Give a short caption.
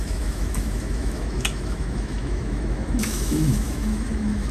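Pot of chicken stewing on the stove, faint bubbling and liquid sounds over a steady low hum, with a couple of light clicks.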